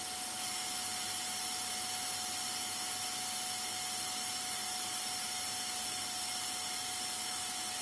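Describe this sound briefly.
Electric vacuum cleaner running steadily, an even rushing noise with a constant whine.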